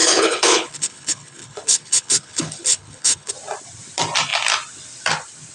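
Metal spoon scraping and stirring chicken pieces in a black wok, with a faint sizzle of frying between strokes. Two loud scrapes come just after the start, then a few shorter ones around the middle and a cluster a little before the end.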